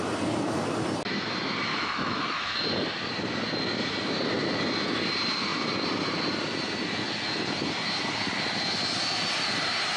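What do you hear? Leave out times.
Jet engines of a taxiing Fokker 70, its rear-mounted turbofans at low thrust making a steady rumble with several high whining tones.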